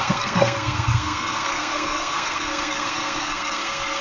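Toilet tank refilling just after a flush: a steady hiss of water through the fill valve, with a few light knocks in the first second.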